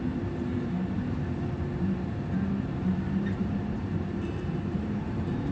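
Steady cabin rumble of an Airbus A321 taxiing after landing, with the engines' low, even hum at idle.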